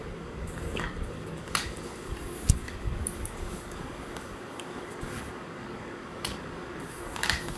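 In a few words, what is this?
dog chewing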